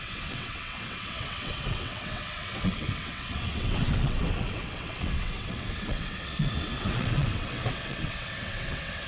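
Low, uneven rumble of wind buffeting the microphone over open sea, swelling about four seconds in.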